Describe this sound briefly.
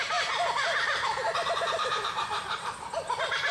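Birds calling outdoors in a chattering, rapidly pulsing chorus that swells and fades several times.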